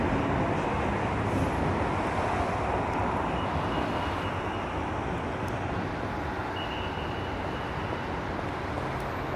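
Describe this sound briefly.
Steady loud rumble of passing vehicles, with a faint high-pitched whine that comes and goes.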